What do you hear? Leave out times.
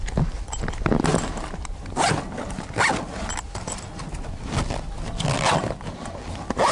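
Zipper on a fabric bag being dragged shut in a series of short, uneven rasping pulls that keep catching: the zip is partly frozen with ice and clogged with snow.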